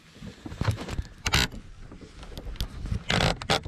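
A landing net and a thrashing fish being hauled from the water onto a boat deck: scattered knocks and two short scraping, splashing bursts, the longer one near the end.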